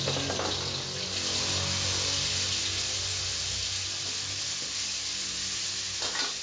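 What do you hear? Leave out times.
Shrimp-paste chili dip (nam prik kapi) frying with garlic in hot oil in a metal wok, a steady sizzle as a metal spatula stirs it. A handful of sharp knocks of the spatula on the wok come through.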